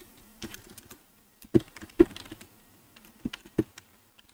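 A computer keyboard being typed on slowly: a few faint, separate key taps at uneven intervals.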